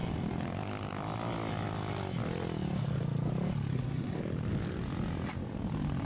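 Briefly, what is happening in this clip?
Trail motorcycles revving hard as they climb a muddy, rutted hill track, with the engine pitch rising and falling repeatedly with the throttle. People's voices are heard at times over the engines.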